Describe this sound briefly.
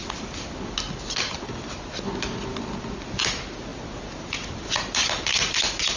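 A deck of oracle cards shuffled by hand.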